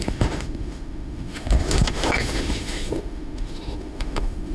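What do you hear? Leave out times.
Handling noise from a Canon AV-1 35mm film camera being moved about by hand on fabric: irregular clicks, taps and rustles.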